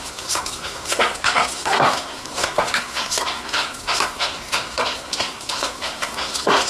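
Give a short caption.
A Mystic Mondays Tarot deck being shuffled and its cards laid out one by one on a cloth-covered table: faint scattered taps and card slaps.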